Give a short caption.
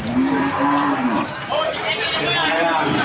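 Cattle mooing: several calls, some overlapping.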